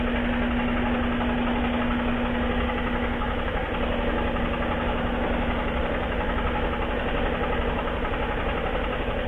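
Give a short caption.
Klotok river boat's engine running steadily, a constant hum with one unchanging tone.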